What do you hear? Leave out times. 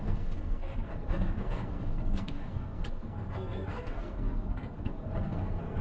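Hino RK8 bus diesel engine running under way, heard inside the cabin with road rumble and body rattles.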